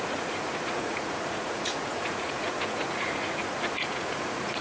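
Wooden chopsticks clicking and scraping against a ceramic bowl while eating, a few faint, sharp clicks over a steady hiss, the clearest about two seconds in and another near four seconds.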